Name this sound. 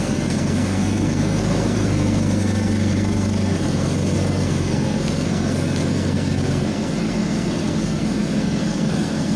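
bus engine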